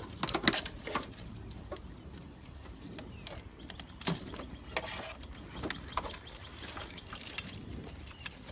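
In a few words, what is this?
wire handling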